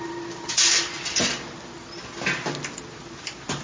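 A few short, scattered clicks and knocks from chinchillas nibbling lupin seeds out of a hand, the sharpest about a second in.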